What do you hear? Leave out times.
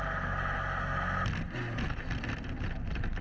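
ParkZone J-3 Cub model plane's electric motor and propeller running steadily, with wind rushing past the onboard camera.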